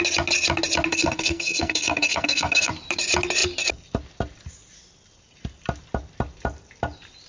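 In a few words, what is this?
cooking utensils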